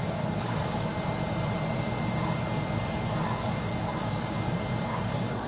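Airbrush spraying metallic lacquer: a steady hiss over a steady low hum, the hiss's high edge stopping short near the end.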